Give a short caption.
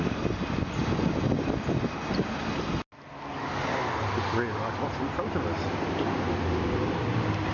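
Rattling and road rumble from a moving electric-assist pedicab, with many irregular knocks.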